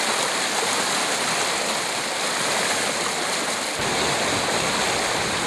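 River in flood, its fast floodwater rushing in a steady, loud noise of churning water. About four seconds in, a deeper rumble joins it.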